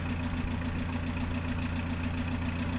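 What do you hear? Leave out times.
Inboard engine of a wooden fishing boat running steadily while the boat is under way, a constant low engine drone with no break.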